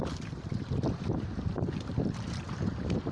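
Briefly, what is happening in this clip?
Wind buffeting the microphone as a rough, fluctuating rumble on an open fishing boat, with scattered knocks, rubbing and clicks from hands hauling a handline and handling a freshly caught cutlassfish.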